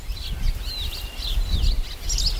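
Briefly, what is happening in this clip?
Songbirds chirping and trilling throughout, over a loud, gusting low rumble of wind buffeting the microphone.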